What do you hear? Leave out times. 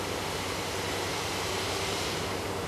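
German class 52 two-cylinder 2-10-0 steam locomotive 52 1360-8 moving slowly with a steady hiss of escaping steam.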